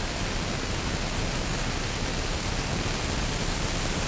water spraying out of a nozzle of a hose sprinkler. interesting combination of different water sound. water dripping from the hose, heavy drops hitting the ground to the left and noise of the spray on the right. (roland r-07)